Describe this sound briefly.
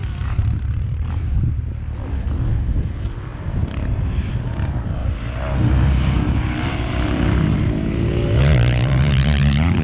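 Motocross dirt bike engines revving up and down as riders go round a dirt track, their pitch rising and falling with throttle and gear changes.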